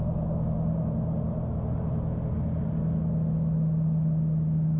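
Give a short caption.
A loud, steady low motor hum.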